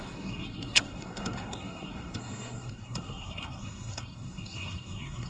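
Birds chirping in short, curling phrases, with a low steady hum underneath and one sharp click about a second in.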